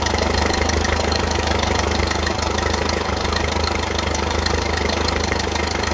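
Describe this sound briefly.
1959 Case 300B tractor's four-cylinder gas engine running steadily.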